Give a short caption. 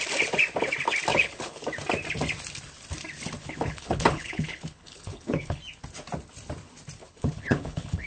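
A brood of Silver Appleyard, Welsh Harlequin and Rouen ducklings peeping in bursts while they peck and dabble at lettuce in wood-shavings bedding, with many small taps and rustles between the calls.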